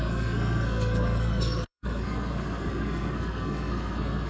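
Crawler bulldozer's diesel engine running steadily, a low rumble, with a brief dropout about two seconds in.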